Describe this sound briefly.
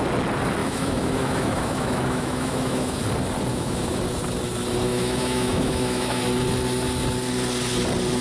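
1993 Kawasaki 650SX stand-up jet ski's two-stroke twin running steadily under way.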